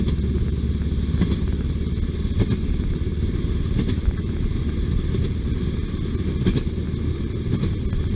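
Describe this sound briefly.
Motor jigger rail car's small engine running steadily as it travels along the track, with a few sharp clicks from the wheels on the rails.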